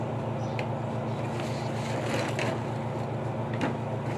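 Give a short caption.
Praxis Twintub 10 kg twin-tub washing machine running steadily with a low hum, its cycle under way. A few faint ticks are heard over it.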